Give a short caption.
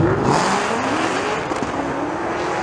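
Ford F-150 Coyote 5.0 V8 engines at a drag-strip start line. The engine runs low.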